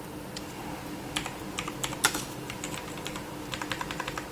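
Computer keyboard keystrokes, faint and irregular, in scattered runs of a few keys, over a faint steady hum.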